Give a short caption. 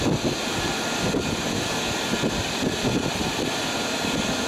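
R160 subway train pulling out of the station, its wheels running and clattering over the rails.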